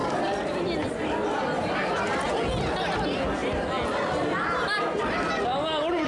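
Crowd chatter: many people talking at once, a steady babble of overlapping voices in a large hall.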